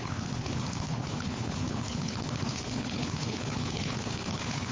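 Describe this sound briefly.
A small engine running steadily at a constant speed, a rapid, even chugging.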